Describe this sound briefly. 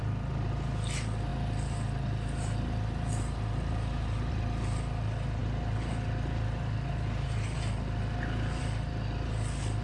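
Honda four-stroke outboard motor running steadily, pushing an inflatable boat across open sea.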